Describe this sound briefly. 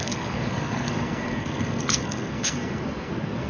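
Uncooked rice grains being lifted by hand and let fall back into a plastic bowl, over a steady background hum.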